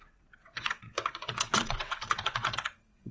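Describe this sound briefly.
Typing on a computer keyboard.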